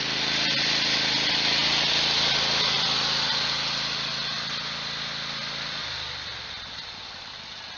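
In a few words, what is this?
riding mower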